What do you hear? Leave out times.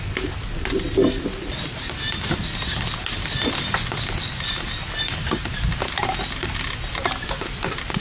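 Wood fire crackling under a wok, with sharp pops throughout.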